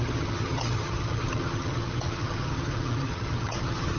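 Computer mouse button clicking three times, about a second and a half apart, over a faint low steady hum.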